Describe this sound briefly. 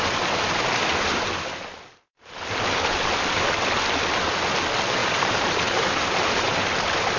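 Steady rushing of a shallow river over gravel.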